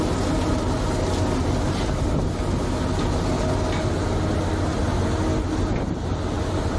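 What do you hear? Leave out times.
Steady drone of a trawler's engine and deck machinery, mixed with the wet rush of a large catch of fish pouring from the net into the hopper.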